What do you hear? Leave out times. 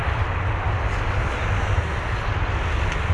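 Airbus A330-300 airliner's twin Pratt & Whitney PW4000 jet engines running, a loud, steady rumble with a broad roar and no change in pitch.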